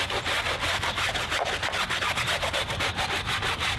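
Tuff Shine tire brush scrubbing a wet, foamy tire sidewall with rubber cleaner, in quick back-and-forth strokes about five or six a second.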